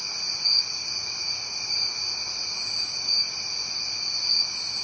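Crickets chirping steadily at night, a continuous high-pitched trill.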